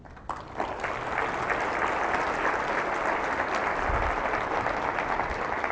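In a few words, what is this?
applause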